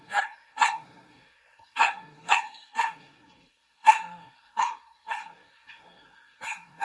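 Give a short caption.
A dog barking: about a dozen short barks at an uneven pace.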